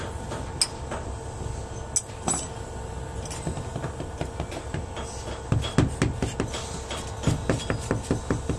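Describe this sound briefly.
Metal clinks and knocks as moulding sand is packed and tapped around metal casting flasks, in bursts of rapid taps, over a steady machine hum.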